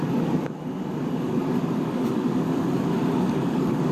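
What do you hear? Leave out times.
Steady, deep cabin noise of a jet airliner in flight, engines and airflow heard from inside the passenger cabin.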